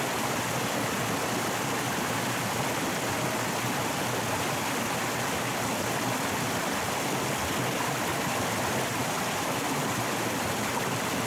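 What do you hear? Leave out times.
Steady rush of a flowing stream, even and unbroken with no separate splashes or knocks.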